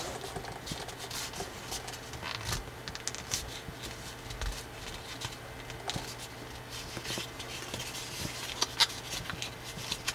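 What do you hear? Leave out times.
Slightly thick coloured drawing paper being folded and pressed by hand: irregular rustling, crinkling and small crackling snaps as creases are pinched into shape.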